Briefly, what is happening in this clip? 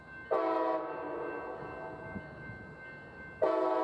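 Passenger train horn sounding two long blasts.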